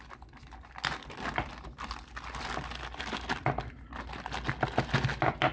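Clear plastic zip-lock bag crinkling and crackling in the hands as it is pulled open, in irregular crackles that come thicker and louder in the second half.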